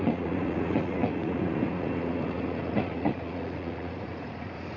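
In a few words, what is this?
steam train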